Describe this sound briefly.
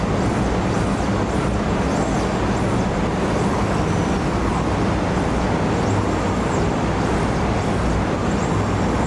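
A steady, even rushing noise like static, spread across all pitches and unchanging in level throughout, with faint brief chirps high up.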